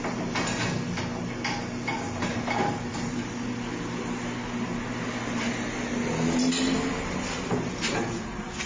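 Scattered metal knocks and clanks of hand tools worked against a metal workbench, a few seconds apart, the loudest about six and a half seconds in. A steady low hum runs underneath.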